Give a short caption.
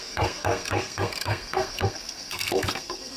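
Quick runs of hollow knocks as a tool strikes inside a green bamboo tube, knocking out its inner nodes, in four bursts with short pauses. A steady high insect buzz runs beneath.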